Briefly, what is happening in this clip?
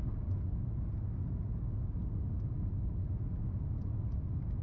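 Cabin noise of an Airbus A350-900 at take-off thrust, heard from a window seat beside its Rolls-Royce Trent XWB engine: a steady, deep rumble through the take-off roll and lift-off.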